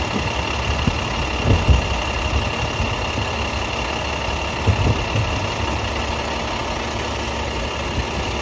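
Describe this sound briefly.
International garbage truck's diesel engine idling steadily, with a few separate knocks and thumps.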